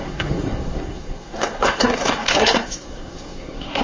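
Kitchen utensils clinking and knocking against each other on the counter: a quick run of sharp clicks and clinks starting about one and a half seconds in and lasting about a second.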